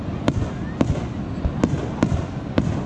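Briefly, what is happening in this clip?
Fireworks shells bursting in the sky.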